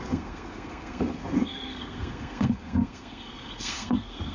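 Handling noise of a heavy impact wrench being moved in its cardboard box and onto a table: faint rustling with three dull knocks, the loudest about three seconds in, and a brief hiss just before the last one. The wrench itself is not running.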